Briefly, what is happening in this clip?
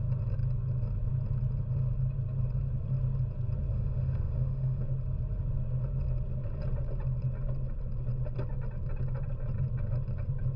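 ATV engine running steadily at an even speed while driving over a gravel and dirt road, with scattered faint ticks throughout.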